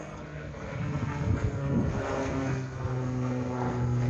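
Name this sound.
airplane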